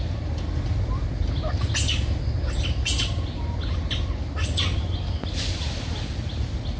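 A loose string of short, high chirps, clustered from about one and a half to five and a half seconds in, over a steady low rumble.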